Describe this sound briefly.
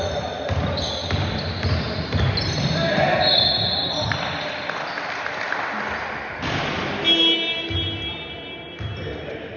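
Basketball bouncing and players' footfalls on a wooden sports-hall floor during a game, with repeated short thuds, under continuous indistinct shouts and talk from players in the hall.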